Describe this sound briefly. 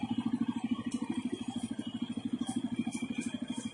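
CFMoto CForce 600 ATV's single-cylinder engine running under load while riding, with a steady firing pulse.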